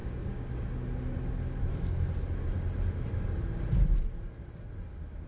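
Cabin road noise of a 2017 Cadillac XT5 under way: a steady low rumble of tyres and engine while driving. There is one thump about four seconds in, after which the noise is quieter.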